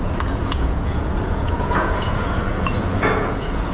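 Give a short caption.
Tableware clinking: bowls, plates and utensils knocking together in a dozen or so sharp clinks, some ringing briefly, over the steady hubbub of a small restaurant.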